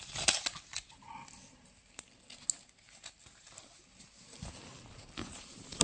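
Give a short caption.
Rustling and crinkling as gloved hands pull a watch out of a drawstring cloth pouch.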